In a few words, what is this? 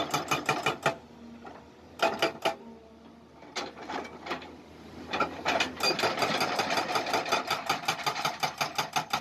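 hydraulic breaker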